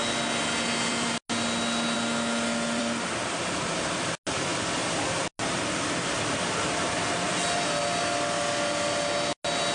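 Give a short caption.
Intorex CNC wood lathe running as its cutter shapes a square wooden blank into a curved chair leg.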